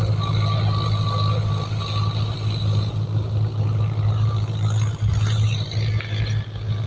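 John Deere 5055E tractor's diesel engine running steadily under load while pulling a plough, heard from a distance as a steady low hum. A thin whine above it fades out about two and a half seconds in, and the hum eases off near the end.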